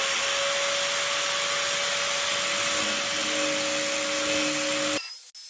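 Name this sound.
power tool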